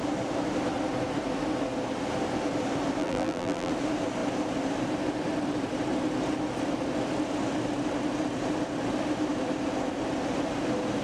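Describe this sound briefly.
Elgin Whirlwind MV vacuum street sweeper running with an unbroken, steady drone while its debris hopper is raised to the dump position.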